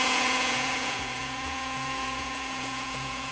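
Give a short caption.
Electric food chopper grinding raw beef mince with onion, green chillies and coriander.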